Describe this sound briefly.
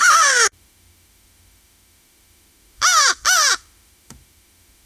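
Crows cawing close by: a quick run of about six loud caws, each falling in pitch.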